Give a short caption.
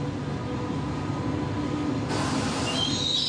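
A Frecciarossa high-speed electric train rolls past along the platform with a steady rumble.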